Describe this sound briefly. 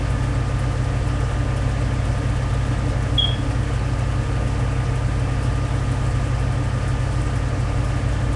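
Steady low background hum with an even hiss and a few faint steady tones above it, unchanging throughout.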